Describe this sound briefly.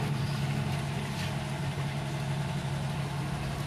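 A diesel fuel dispenser's pump motor runs with a steady low hum while diesel flows from the nozzle into a plastic jerrycan.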